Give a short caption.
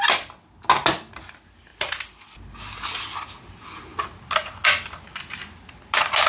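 Irregular plastic and metal clicks and snaps with handling rustle as a cassette tape is taken from its clear case and loaded into a Sony Walkman DD II cassette player.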